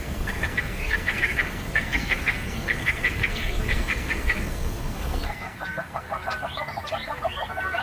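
Rapid, high animal chirping and twittering. First come quick trains of clicky chirps; after an abrupt change about halfway through, a fast, even run of chirps follows at about five a second, with higher sliding squeaks above.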